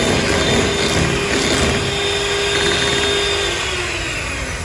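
Electric hand mixer running, its twin beaters whisking double cream in a glass bowl as the cream thickens to stiff peaks. The motor's steady whine sinks slightly and fades about four seconds in.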